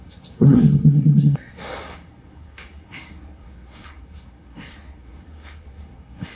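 A man's short, sharp breaths in rhythm with heavy kettlebell swings, repeating about once a second. Near the start, a loud low sound lasting about a second cuts off abruptly.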